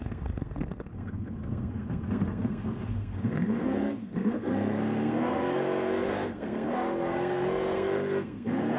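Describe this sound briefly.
Engine of a Geiser Brothers trophy truck heard from inside the cabin while it is driven hard. The revs are held high.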